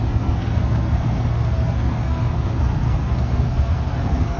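Fire engine driving at speed, heard from inside the cab: a steady, loud low rumble of engine and road noise.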